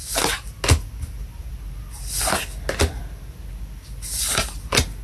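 Gilded tarot cards being flipped one at a time by hand. Each card gives a short, light flick or slap as it slides off the deck, about six times at irregular intervals.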